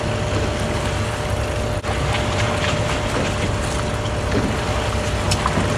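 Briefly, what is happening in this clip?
Motorboat engine running steadily as a low drone.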